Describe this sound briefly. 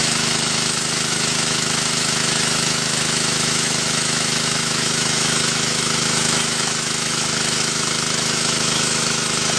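Water pump's engine running steadily at constant speed, an even mechanical drone that does not change.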